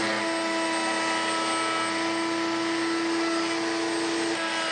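Table-mounted router spinning a bearing-guided flush-trim bit at full speed as a curved wooden workpiece is fed along it against its template. It gives a steady whine, and the pitch shifts slightly near the end.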